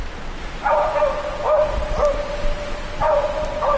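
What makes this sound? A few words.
dog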